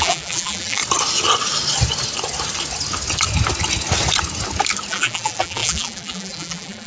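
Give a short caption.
Close-up eating sounds: a person chewing meat and rice with wet lip smacks and clicks scattered throughout, and fingers squishing the rice and curry.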